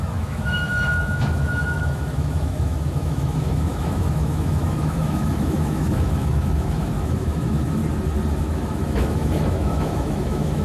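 Mail Rail's narrow-gauge electric passenger train running through a tight tunnel, heard from on board: a steady low rumble of wheels on rails, with a faint thin whine above it. Two sharp clicks come through, one about nine seconds in and one near the end.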